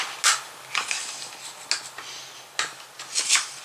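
A plastic card worked under the plastic screen bezel of an Acer laptop, prying at its snap latches: a few faint, scattered plastic clicks and light scrapes.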